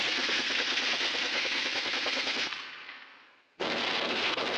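Automatic gunfire in two long, rapid bursts. The first lasts nearly three seconds and trails off. The second starts abruptly about a second later.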